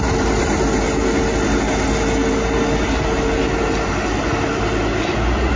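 Heavy tractor diesel engines running steadily, with a higher steady whine that fades out about two-thirds of the way through.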